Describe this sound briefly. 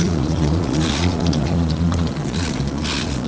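Corgi puppy chewing and biting watermelon flesh off a plate: steady wet, crackly mouth noises, with a few sharp clicks standing out.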